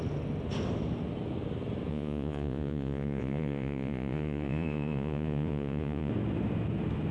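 Steady low rumble of busy road traffic, cars and motorcycles running in a slow-moving queue, with two sharp clicks in the first few seconds.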